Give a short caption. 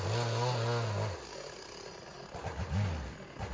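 Gas chainsaw bucking a fallen white oak log, the engine revving up and dropping as the chain bites in repeated bursts.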